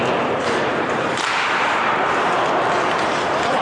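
Ice hockey play on a rink: a steady wash of skate and arena noise, broken by two sharp cracks of stick on puck, one at the start and one about one and a half seconds in.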